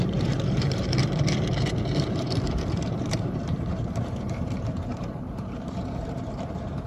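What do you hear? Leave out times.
Battery-powered 16mm-scale model locomotive and its long train rolling along garden-railway track: a steady rumble of wheels on rail with scattered clicks.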